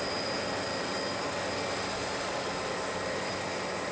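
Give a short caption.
Fendt 718 Vario tractor working a field with a front-mounted rotary harrow and a rear plough: a steady engine hum under a constant high whine.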